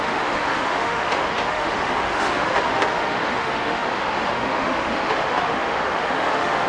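Steady city street traffic noise, a continuous rush of passing vehicles, with a few light clicks here and there.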